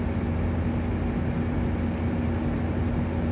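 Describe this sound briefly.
Steady cabin noise of a Boeing 737-800 in flight, heard from a window seat over the wing: its CFM56-7B turbofans and the airflow make an even drone with a steady low hum.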